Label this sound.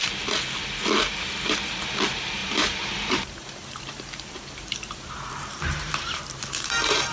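chewing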